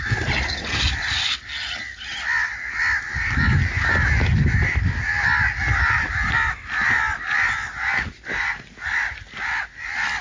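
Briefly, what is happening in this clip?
A myna giving harsh, rapidly repeated distress screeches while caught and held by a shikra.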